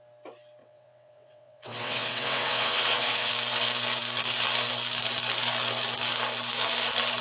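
AC stick-welding arc from a Forney buzz-box welder burning a 6011 rod at about 60 amps: a steady, loud crackling hiss with a hum under it, starting about one and a half seconds in after a few faint ticks. It is a butter pass filling a hole in an exhaust manifold.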